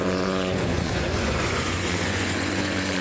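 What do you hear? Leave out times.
Motor vehicle engines running steadily.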